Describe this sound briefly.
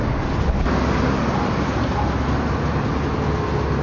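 Steady city street traffic noise, with a low engine hum underneath.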